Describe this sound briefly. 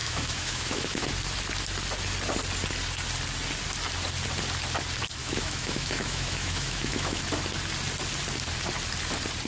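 Steady rain falling.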